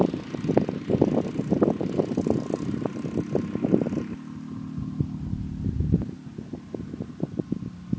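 Motorcycle engine running as the bike rides along a dirt road, with wind buffeting the microphone over the first half; from about halfway a steady engine hum is heard on its own, fading as the bike moves away.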